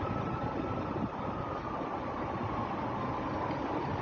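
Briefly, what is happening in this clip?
Steady road-traffic noise from a busy highway and bus lanes, the hum of many passing vehicles. A faint tone slowly rises and falls a few times over the traffic.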